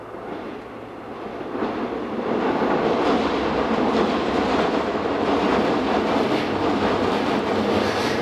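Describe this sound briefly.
485-series electric limited express train passing over a railway bridge.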